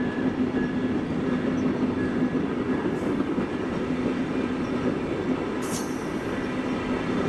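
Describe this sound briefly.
Siemens Venture passenger cars of a VIA Rail train rolling past: a steady rumble of wheels on rail with a humming tone and a few sharp clicks.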